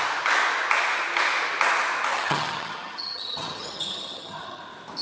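Volleyball match in a sports hall. Rhythmic clapping, about two claps a second, fades out over the first two to three seconds. A single ball strike comes about halfway in, then sneakers squeak on the gym floor as the players move, with a sharp squeak near the end.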